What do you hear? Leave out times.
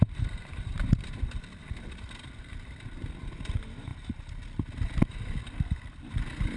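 Enduro motorcycle engine running as the bike is ridden over a bumpy dirt track, with many irregular knocks and thumps from the rough ground.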